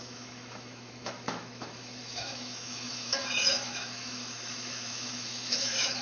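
White beans tipped into a hot cast-iron pot of sizzling onions and spices, then stirred with a metal spoon against the pot. A steady sizzle runs underneath, with a few sharp knocks about one and a half seconds in and louder bursts of stirring around four and six seconds.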